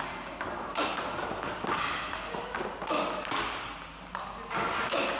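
Table tennis balls clicking off rackets and the table in quick succession during a multiball backhand drill, with a louder racket strike about once a second, echoing in a large sports hall.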